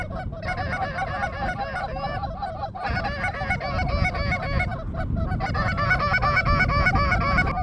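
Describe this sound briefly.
Flock of Canada geese honking overhead.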